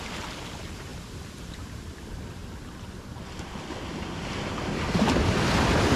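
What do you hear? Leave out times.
Ocean surf washing onto a sandy beach.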